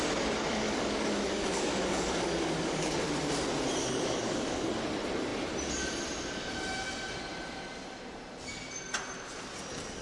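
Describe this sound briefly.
Metro train running: first, from inside the car, steady wheel and running noise with a motor whine.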